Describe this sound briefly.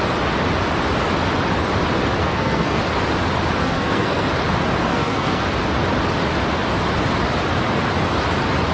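Steady rushing of a mountain river flowing over stones and small rapids.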